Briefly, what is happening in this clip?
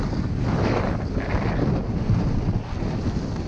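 Wind rushing over an action camera's microphone during a ski descent, mixed with the hiss of skis sliding over snow.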